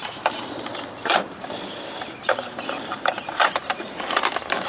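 Handling noise from a plastic tune-up analyzer and its test leads being put down and picked up: scattered clicks and light knocks, with the loudest about a second in and near the middle.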